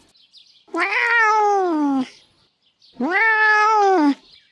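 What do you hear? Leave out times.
A tomcat's angry yowl ending in a hiss.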